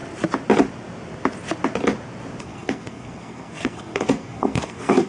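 Trading cards being flipped one by one from a hand-held stack: an irregular scatter of short clicks and flicks as each card slides off the others.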